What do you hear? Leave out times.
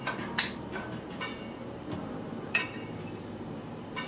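Metal utensil clinking against a ceramic dinner plate as grilled okra is laid on it: several sharp clinks with a brief ring.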